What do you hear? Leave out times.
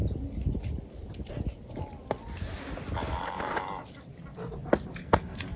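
Hens calling.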